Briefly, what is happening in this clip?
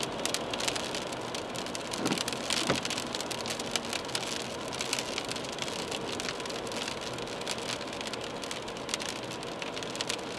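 Rain hitting the windscreen and body of a moving BMW 320d, heard from inside the cabin as a dense, steady spatter of small drop impacts over the car's constant driving noise on the wet road.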